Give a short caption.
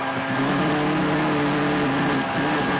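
Leaf blower running steadily, inflating a large weather balloon.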